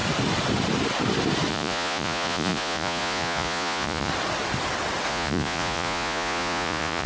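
Loud, steady rush of a tall waterfall pouring onto rocks, with uneven low buffeting of wind on the microphone.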